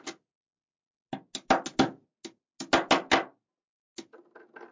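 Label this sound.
magnetic balls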